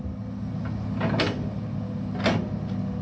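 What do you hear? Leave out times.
Hitachi 210 hydraulic excavator's diesel engine running steadily under load while it digs.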